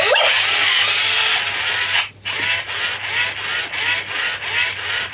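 MGA Georgie robotic plush puppy's internal motors whirring as it moves in response to a sit-down command, with two short rising tones near the start. The whirring then settles into a regular pulsing about two or three times a second.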